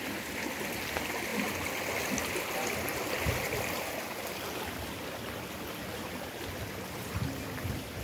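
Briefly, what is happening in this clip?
Steady rush of water flowing in a shallow stream, with a few soft low thumps.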